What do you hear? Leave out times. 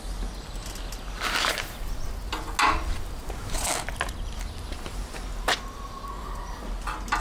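Metal hooks and skewers clinking and scraping against the steel crossbar rack at the mouth of a ceramic tandoor as chicken pieces are hung inside.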